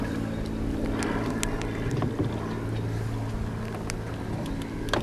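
Bow-mounted electric trolling motor running steadily, a low even hum, with scattered light clicks and taps over it.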